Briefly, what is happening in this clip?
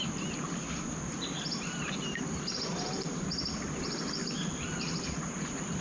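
Outdoor ambience of many birds chirping over a steady high-pitched insect drone.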